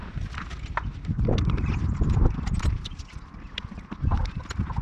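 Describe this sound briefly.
A screwdriver and gloved hands working at the plastic foot of a VW Transporter roof rail as its mounting bolts are tightened: irregular clicks, taps and knocks against the rail and the van's steel roof, with a few louder knocks.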